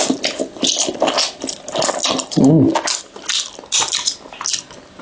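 Close-miked slurping and wet chewing of fried flat rice noodles (kwetiau goreng), with a run of quick lip smacks, and a short hummed "mm" about two and a half seconds in.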